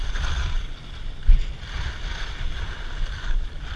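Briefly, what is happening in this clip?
Skis sliding and carving on packed snow.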